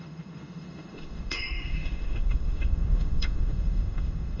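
A single bright metallic ding, ringing for about half a second, over a low rumble that swells from about a second in and dies away near the end.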